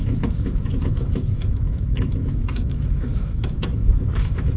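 Scattered light clicks and scrapes of a screwdriver and pliers working a wire into the terminal of a new double-pole 20-amp circuit breaker, over a steady low background rumble.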